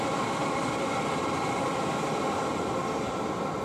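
A pair of Class 450 Siemens Desiro electric multiple units passing: a steady running noise of wheels on rail with faint whining tones, easing off slowly near the end as the train draws away.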